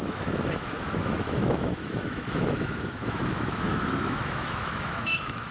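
Steady road and engine rumble heard from inside a moving car in city traffic, with a brief high-pitched chirp about five seconds in.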